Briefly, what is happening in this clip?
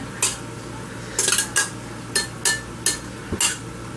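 Metal tongs clinking against a frying pan and a glass baking dish as browned meatballs are picked up and set down.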